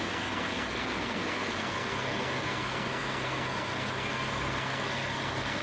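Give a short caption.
A few clinks and knocks as sugar is tipped into a blender jar from a cup.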